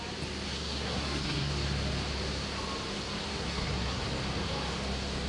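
Aquarium submersible pump running: a steady low hum under an even hiss.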